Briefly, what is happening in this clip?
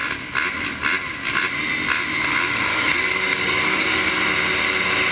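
Motocross bike engines racing at full throttle, heard from an onboard camera on a 450-class dirt bike. The rider's own engine is loudest, its note climbing and dropping as it revs and changes gear, with the other bikes of the pack close around it.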